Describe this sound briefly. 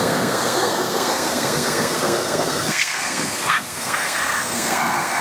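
Water spraying hard from a hose spray wand onto a mower's metal deck and body: a steady hiss of spray with water splashing off the surfaces.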